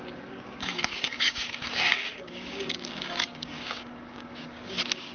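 Handling noise: scraping and rubbing with sharp clicks from about a half to three seconds in, and another short scrape around four and a half seconds in, as the recording device is moved against a wooden surface.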